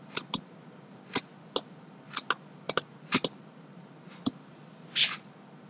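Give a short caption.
Computer mouse buttons clicking faintly: many short, separate clicks at irregular spacing, some in quick pairs.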